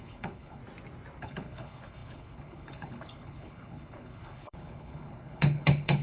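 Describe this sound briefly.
Kitchen utensils such as chopsticks knocking and clinking against a saucepan of egg soup on a gas burner, a few sharp clatters spread out.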